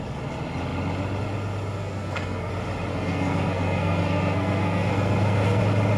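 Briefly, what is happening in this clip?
Diesel shunting locomotive running as it hauls a rake of hopper wagons slowly past.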